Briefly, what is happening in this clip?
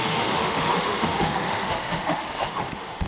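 Passenger train coaches rolling past close by.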